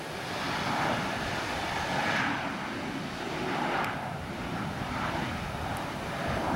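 Embraer ERJ-190 airliner's twin General Electric CF34-10E turbofan engines passing low on final approach with the gear down, a loud, continuous jet rush that swells and eases a few times.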